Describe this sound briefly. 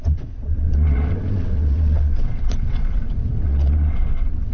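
Small 4x4's engine running, heard from inside the cabin.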